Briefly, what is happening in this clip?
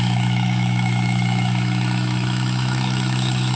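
Antique tractor engine running steadily.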